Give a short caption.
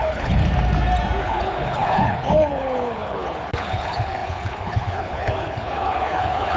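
Basketball arena crowd during a college game: many voices talking and calling out over a constant hubbub, with a basketball bouncing on the hardwood court.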